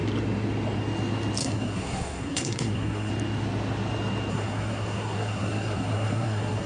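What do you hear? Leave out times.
Scattered sharp clicks and clacks of wooden toy railway trucks and track, over a steady low hum.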